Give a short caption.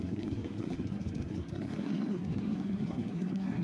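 Honda Wave 125 motorcycle's single-cylinder four-stroke engine running under way on a rough dirt trail, its note rising and easing with the throttle, with scattered knocks and rattles.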